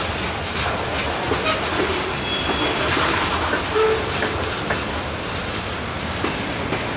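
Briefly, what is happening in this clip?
Freight train of covered hopper cars rolling past: steady wheel rumble with irregular clicks and clacks as the wheels cross the rail joints, and a few short squeals.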